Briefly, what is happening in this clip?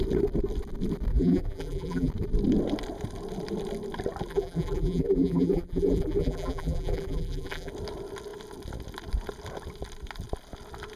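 Water heard from underwater.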